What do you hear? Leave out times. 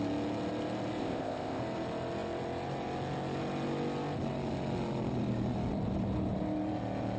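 Small-block V8 of a supermodified race car, heard from its cockpit at racing speed. The engine's pitch climbs and falls back again and again as the throttle is worked.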